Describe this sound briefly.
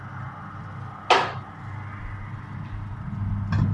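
Handling at an open kitchen oven.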